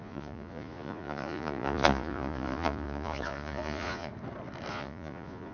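A tipped-over Suzuki Hayabusa motorcycle being hauled back upright: two sharp knocks from the bike, the louder about two seconds in and another about a second later, over a low rumble of road traffic.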